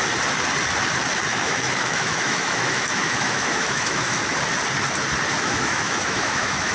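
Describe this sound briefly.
Heavy rain falling in a dense, steady hiss.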